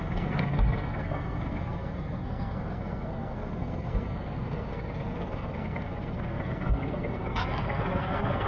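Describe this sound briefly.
Antique farm tractor engines idling.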